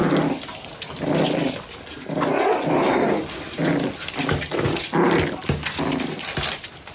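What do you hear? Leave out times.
Havanese puppies play-growling in a string of short growls, with a few sharp knocks among them.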